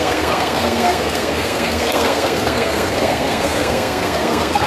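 Teochew meat puffs deep-frying in a wok of hot oil: a steady sizzling and bubbling.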